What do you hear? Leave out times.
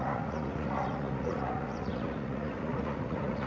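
Brill electric interurban car rolling along street track and pulling away, its running noise steady with scattered clicks from the wheels and track. Voices of passengers and onlookers come through at times.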